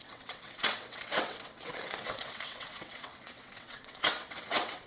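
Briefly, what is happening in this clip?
Trading cards in plastic sleeves being handled and sorted on a table.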